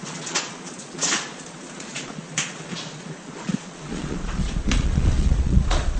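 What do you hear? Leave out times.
Footsteps crunching over debris and broken building material on a littered floor, with irregular sharp clicks and crunches.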